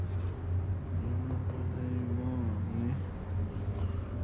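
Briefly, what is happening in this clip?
Steady low hum of kitchen machinery, such as refrigeration or ventilation, running throughout. A few short knocks and rustles come over it as containers are taken from the refrigerated prep counter and handled.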